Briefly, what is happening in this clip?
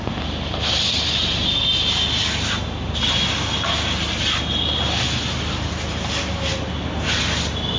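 Hand trowels scraping wet screeding compound across a wall in repeated strokes from two workers at once, with occasional sharp taps.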